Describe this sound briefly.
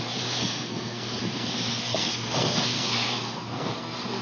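A boat's engine running steadily, with wind gusting on the microphone and water washing past.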